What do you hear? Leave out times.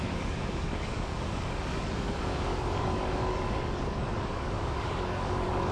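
Motorbike engine running while riding along a road, with a steady rush of wind and road noise.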